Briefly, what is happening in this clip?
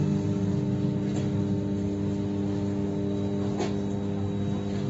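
Steady electrical hum made of several even tones, with a few faint ticks.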